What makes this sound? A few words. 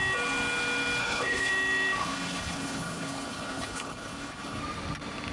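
train horn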